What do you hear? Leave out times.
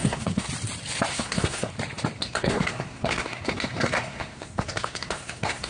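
Slash fire burning the dry cut vegetation of a cleared hillside field: continuous crackling over a rushing hiss, with many sharp, irregular pops.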